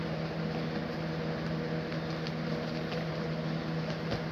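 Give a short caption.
A steady, even motor hum from a running appliance, with a few light handling clicks.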